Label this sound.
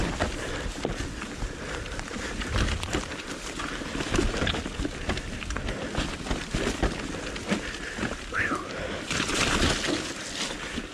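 mountain bike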